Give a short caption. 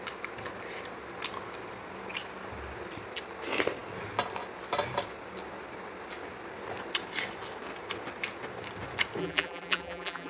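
Close-up eating sounds: a person chewing and mixing rice and curry by hand on a metal plate, with frequent short clicks and small crackles over a steady low hiss.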